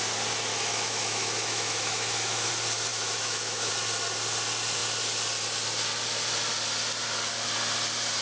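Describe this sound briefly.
Claas Tucano combine harvester running steadily while cutting grain: a continuous diesel engine hum under a broad, even rushing noise.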